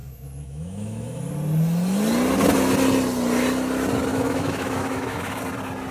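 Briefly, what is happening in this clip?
GMC Sierra Denali HD pickup doing a burnout.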